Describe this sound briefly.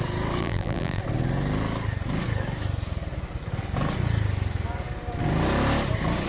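Motorcycle engine running under throttle over a rough, rocky trail, its pitch rising and falling several times as the rider opens and closes the throttle.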